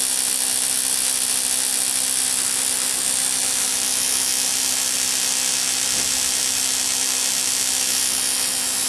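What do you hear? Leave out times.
Vis Influere high-frequency therapy device, a hand wand with a glass electrode held against the sole of the foot, giving off a steady hiss over a constant low hum.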